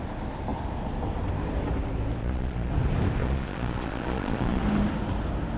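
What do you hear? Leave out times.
Street traffic.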